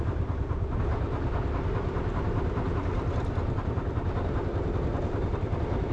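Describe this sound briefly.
Motorcycle engine running steadily at road speed, with wind rushing over the microphone.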